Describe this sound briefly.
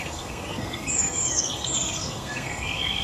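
Many songbirds chirping and singing at once over a steady hiss.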